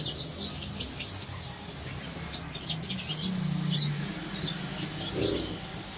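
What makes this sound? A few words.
rooster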